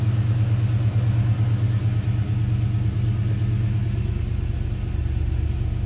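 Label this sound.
car engine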